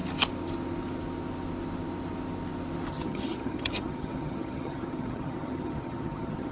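1991 Fleer Ultra baseball cards being flipped one by one off the front of a hand-held stack. There is a sharp card snap about half a second in, then soft slides and two quick ticks near the middle, over a steady background hum.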